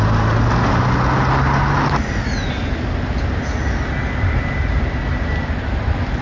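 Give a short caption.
Road traffic passing with wind on the microphone, a dense low rumble and hiss.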